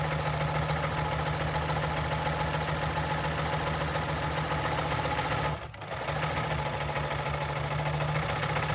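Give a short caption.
Olimpia multipunto zigzag sewing machine running steadily as it sews cloth.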